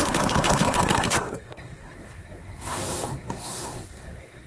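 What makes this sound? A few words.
printer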